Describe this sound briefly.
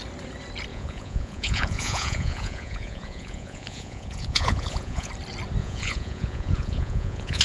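Wind buffeting the microphone as a fluctuating low rumble.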